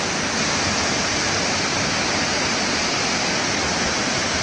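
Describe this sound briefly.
Steady rushing of a swollen, silt-laden river in flood, flowing fast past banks of boulders.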